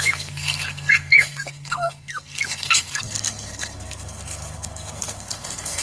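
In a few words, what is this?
dog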